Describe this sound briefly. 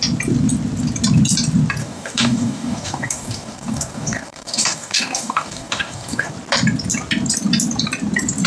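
Rain dripping in irregular ticks and taps.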